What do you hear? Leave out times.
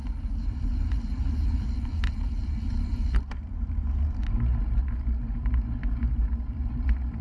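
Wind buffeting a bike-mounted GoPro's microphone while cycling at about 30 km/h, a steady low rumble with road and tyre noise and small clicks and knocks from the bike over the road surface.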